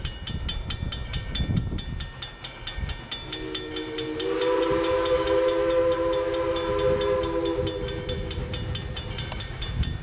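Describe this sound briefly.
Chime steam whistle of steam locomotive No. 40 blowing a three-note chord in the grade-crossing signal.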